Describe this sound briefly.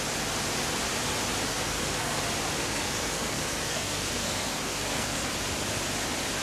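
Waterfall close by: a steady rush of falling water that slowly grows quieter.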